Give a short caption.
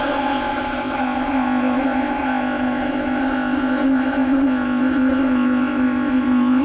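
Hydraulic press pump running with a steady hum as the ram loads a large steel hex nut. The hum grows a little louder as the load builds.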